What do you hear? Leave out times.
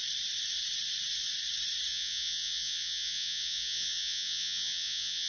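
A steady high hiss that does not change, typical of a forest insect chorus, with faint, scattered soft sounds of a monkey biting and chewing mango beneath it.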